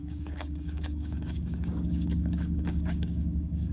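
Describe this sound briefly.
Stiff trading cards being flicked and slid through by hand, making many light clicks and snaps.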